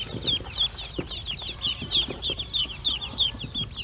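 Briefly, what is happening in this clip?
A brood of newly hatched ducklings peeping almost without pause, many rapid high-pitched cheeps overlapping, with a few sharp clicks.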